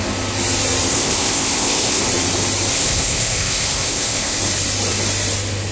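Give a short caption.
Steady ambient noise of a garment factory floor: a constant low hum under an even hiss.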